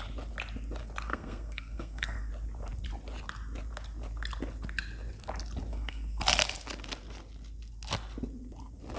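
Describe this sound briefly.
Close-miked biting and chewing of an ice cream cone: irregular crisp crunches of the wafer cone.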